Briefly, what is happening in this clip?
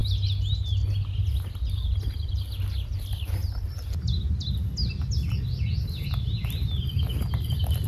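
Wild birds singing, a busy run of short chirps and trills, over a steady low rumble.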